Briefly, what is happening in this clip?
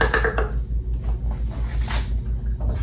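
Light clicks and knocks of items being handled on a kitchen counter.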